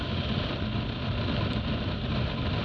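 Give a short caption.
Motorcycle engine running under way, mixed with wind and road noise as heard from the rider's seat.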